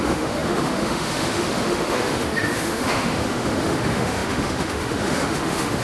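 Freight train rolling past, a steady rush of wheels on rail, with a short high squeal about two and a half seconds in and a sharp clank just after.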